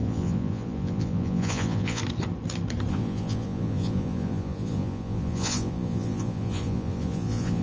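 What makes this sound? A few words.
tape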